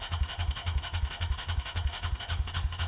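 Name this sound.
ATV engine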